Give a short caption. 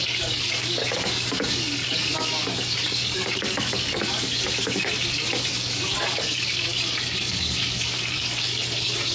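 Chicken pieces frying in a pan, a steady sizzle, with irregular clicks and knocks of lemon halves being twisted and pressed on a glass citrus reamer.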